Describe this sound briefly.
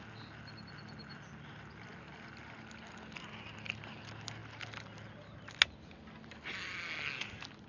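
Baitcasting reel on a cast: a sharp click.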